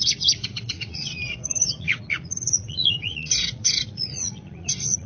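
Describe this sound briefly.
Hill blue flycatcher singing on and on, long varied phrases of fast trills and gliding whistled notes strung together with only short breaks.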